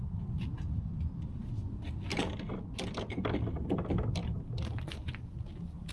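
Low rumble of wind buffeting the microphone, with irregular sharp clicks and metallic clinks, the loudest about two and a half and three seconds in.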